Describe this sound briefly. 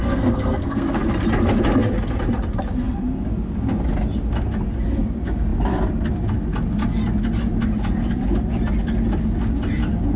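Hidromek excavator's diesel engine running steadily under work, heard from inside the operator's cab, with scattered sharp clicks and knocks.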